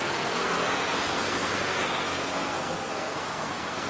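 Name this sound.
bus horn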